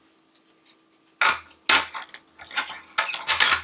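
Wooden diamond-painting coasters clacking against each other and rattling in a wire coaster holder as they are handled and stacked. Two sharp knocks about one and a half seconds in, then a run of uneven clacks.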